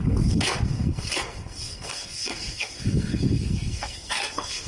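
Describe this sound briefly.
Metal shovel scraping and scooping fallen plaster mortar off a concrete floor at the foot of a wall.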